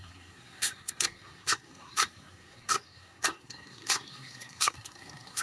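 Hand-lever sugarcane cutter chopping peeled sugarcane into pieces: about nine sharp chops of the blade onto the wooden board, starting about half a second in and following roughly two a second.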